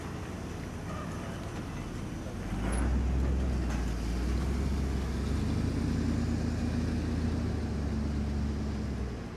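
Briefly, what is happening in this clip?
Motor vehicle engines running close by.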